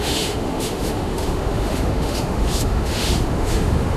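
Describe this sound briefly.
Hands and a small scoop digging and scraping through beach sand, giving irregular short scrapes, over a steady low rumble of surf and wind.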